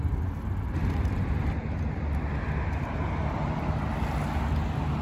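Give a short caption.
Steady rumble and hiss of motor traffic, with no distinct events standing out.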